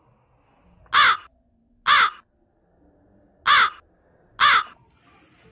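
A crow cawing: five short caws, mostly in pairs about a second apart, with longer pauses between the pairs.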